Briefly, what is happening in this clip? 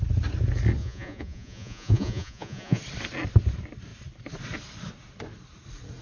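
Plastic dashboard trim panel of a 2015 Hyundai Sonata being worked loose by hand: irregular knocks, clicks and scraping of plastic against the dash.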